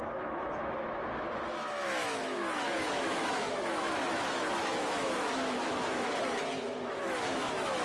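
NASCAR Camping World Truck Series trucks' V8 engines racing past in a pack. A distant engine drone gives way, about two seconds in, to a loud blare of many engine notes, each dropping in pitch as its truck goes by.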